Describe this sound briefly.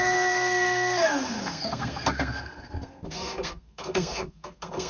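Benchtop table saw starting up with a whine, running and cutting a wooden board, its note changing a few times.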